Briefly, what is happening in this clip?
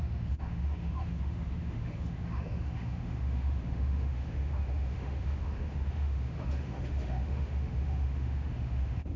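Inside an intercity coach bus on the move: a steady low rumble of engine and road noise.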